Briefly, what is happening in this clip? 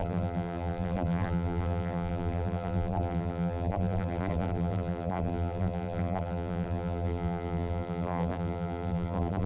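Plastic toy garbage truck and toy garbage can being handled, the lift arm tipping the can. Scattered light plastic clicks run throughout.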